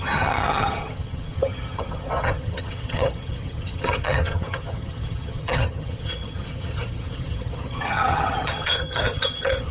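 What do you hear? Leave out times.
Scattered light metallic clinks and knocks as a steel wheel hub and wheel bearing are handled and set onto the plate of a hydraulic press.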